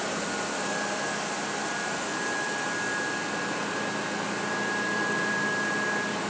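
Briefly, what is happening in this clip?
Matsuura RA1 CNC vertical machining center powered up and running, a steady whirring hiss with a thin high whine and a low hum from its pumps and fans.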